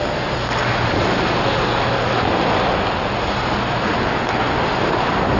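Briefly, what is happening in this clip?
Steady rushing noise from a skater moving on the ice: wind over the body-worn camera's microphone, mixed with skate blades scraping the ice.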